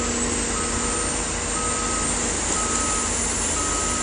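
Heavy earthmoving machine's reversing alarm beeping steadily about once a second over the continuous running of diesel machinery, an articulated dump truck and a wheel loader.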